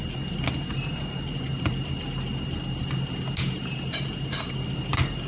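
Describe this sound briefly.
A thin metal pick scraping and clicking against the rusted body of a diecast model car, in sparse light ticks.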